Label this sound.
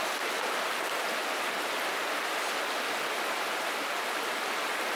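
stream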